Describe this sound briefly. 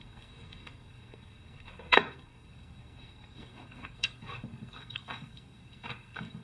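Metal knife and fork clinking and scraping on a ceramic plate while cutting into chicken and taking bites, with chewing between.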